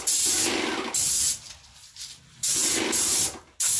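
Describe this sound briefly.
Paint spray gun hissing as primer is sprayed onto bare wood, in many short passes that start and cut off sharply as the trigger is pulled and released.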